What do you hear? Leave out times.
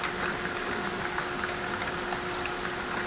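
HO-scale model passenger train rolling past: the wheels click irregularly over the rail joints over a steady hum, with faint high-pitched chirps.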